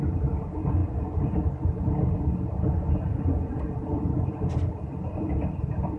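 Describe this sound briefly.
Pakistan Railways Musa Pak Express passenger train running at speed, heard from inside the carriage.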